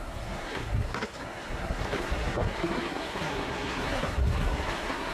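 Wind buffeting the microphone over small lake waves washing against the shore, with stronger low gusts about a second in and again about four seconds in.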